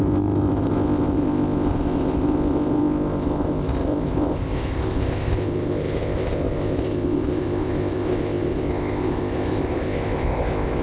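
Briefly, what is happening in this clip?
Single-cylinder 400 cc dual-sport motorcycle engine running steadily on a dirt trail.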